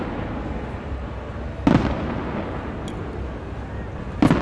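Aerial fireworks shells bursting with sharp booms: one about two seconds in, then two in quick succession near the end, each trailing off briefly.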